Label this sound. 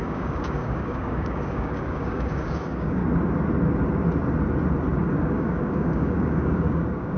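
airliner cabin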